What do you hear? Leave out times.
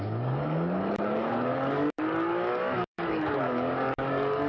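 BMW E36 M3's straight-six engine under full throttle, heard from inside the cabin, its pitch climbing steadily through each gear.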